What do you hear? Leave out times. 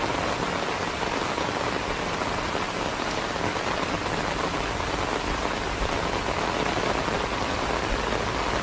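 Heavy rain falling steadily onto a wet, muddy road and its puddles, a dense even hiss.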